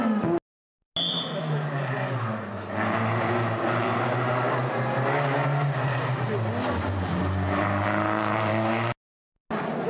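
Renault Clio rally car engines running hard as they pass on a tarmac stage. The engine note holds fairly steady, then rises near the end. The sound drops to silence twice for about half a second, at edit cuts.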